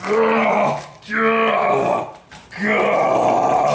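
Three loud, drawn-out vocal groans from a person, each about a second long, while a gar's flesh is being ripped apart by hand.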